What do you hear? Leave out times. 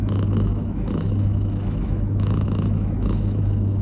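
Tabby cat purring close up.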